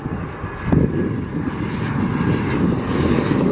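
Hawker 800-series business jet on landing approach with gear down, its tail-mounted turbofans giving a steady rushing jet noise with a faint high whine.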